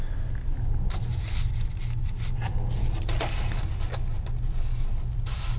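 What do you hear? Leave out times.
Papers and thin stencils being handled and laid in place on a work surface: several short rustles and scuffs, over a steady low hum.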